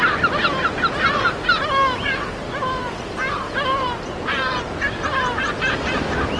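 A flock of gulls calling, many short rising-and-falling cries overlapping one another, over a steady wash of noise.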